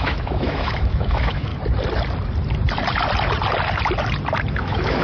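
Shallow seawater sloshing and splashing as a hand rinses a small stone in it, with a busier burst of splashing about three seconds in.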